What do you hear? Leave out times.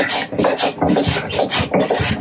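Small metal hand plane shaving a maple bridge blank.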